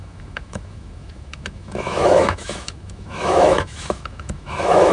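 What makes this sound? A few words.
scoring stylus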